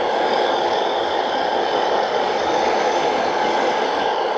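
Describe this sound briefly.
Radio-controlled model wheel loader working in gravel: a steady whine of its motors and hydraulics.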